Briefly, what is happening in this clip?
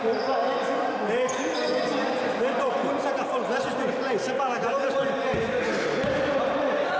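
Basketball being dribbled and bounced on a wooden indoor court, with players' voices calling out throughout, echoing in a large gym hall.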